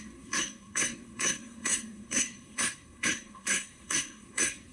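Husqvarna forged-steel stump vise being driven into a log by blows from a metal striking tool on its head: twelve evenly spaced metal-on-metal clanks, about two a second, each with a short bright ring.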